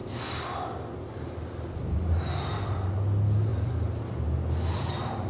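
A man breathing hard through the mouth while exercising: three sharp exhales about two and a half seconds apart, each as a leg is pulled up toward the arm in a plank. A low steady hum comes in about two seconds in.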